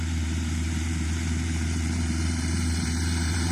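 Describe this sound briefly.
Cessna 172 single-engine propeller plane moving along the runway past the listener.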